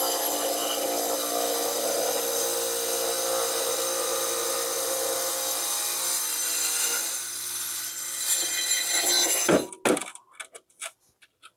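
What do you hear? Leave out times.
Small tile saw's diamond blade grinding through a geode, a steady motor hum under a gritty high hiss as the stone is pushed into the blade.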